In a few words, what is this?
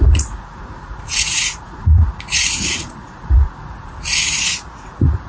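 kinetic sand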